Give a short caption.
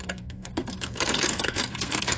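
Metallic foil blind-box bag crinkling and tearing as it is handled and opened.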